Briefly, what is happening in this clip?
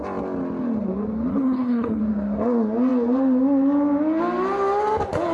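Rally car engine revving hard through a bend, loud, its pitch climbing and falling again and again with gearshifts and throttle lifts.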